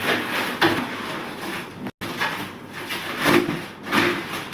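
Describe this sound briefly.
Protective plastic film being peeled and pulled off aluminium composite panel wardrobe doors.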